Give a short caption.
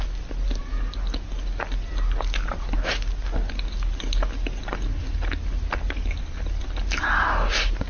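Close-miked eating sounds of soft layered crepe cake: wet chewing, lip smacks and many small mouth clicks.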